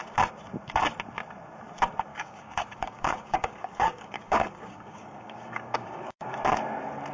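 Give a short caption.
Irregular sharp clacks and knocks, a dozen or more.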